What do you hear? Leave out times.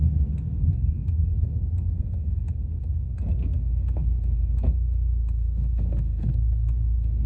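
Car driving, heard from inside the cabin: a steady low rumble of road and engine noise.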